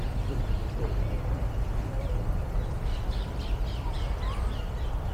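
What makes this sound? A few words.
bird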